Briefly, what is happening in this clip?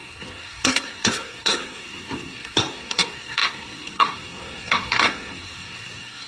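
Chopped garlic and onion sizzling in hot fat in a stainless steel pan.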